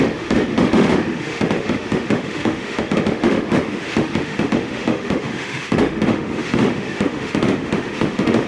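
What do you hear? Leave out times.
Aerial fireworks display at close range.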